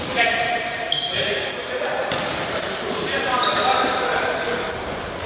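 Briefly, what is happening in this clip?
Futsal ball repeatedly kicked and bouncing on a wooden gym floor in an echoing hall, with many short high shoe squeaks and players calling out.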